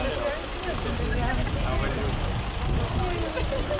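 Outdoor chatter of several people talking at once, faint and overlapping, over a steady low rumble.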